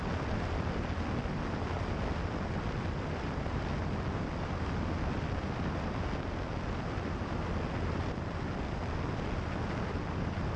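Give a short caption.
Single-engine light aircraft's propeller engine running steadily while climbing out after takeoff, heard from a camera mounted outside on the wing, with heavy wind rush over the microphone.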